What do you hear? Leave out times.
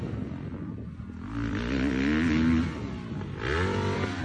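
Motocross dirt-bike engines revving hard and backing off again and again as riders take jumps, the pitch rising and falling with each throttle burst.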